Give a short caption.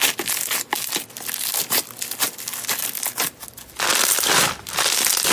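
Foam slime packed with foam beads being squeezed and kneaded by hand, giving dense, crunchy crackling.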